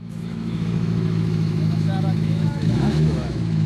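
Several car engines idling together, a steady low hum that fades in at the start, with a brief shift in pitch near the end.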